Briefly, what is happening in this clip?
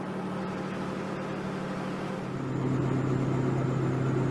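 Marine diesel engine running steadily, a low, even hum.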